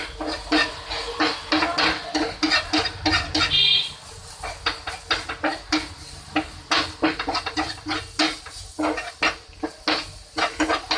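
Wooden spatula scraping and knocking against a nonstick frying pan in quick irregular strokes as grated cauliflower is stirred and fried. A brief high chirp about three and a half seconds in.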